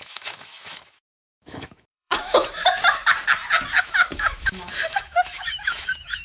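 Banknotes flicked through by hand, a quick even run of papery flicks, which stops about a second in. After a short silence comes a louder burst of laughter, ending in a wavering high tone.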